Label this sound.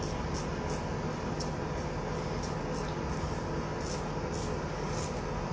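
razor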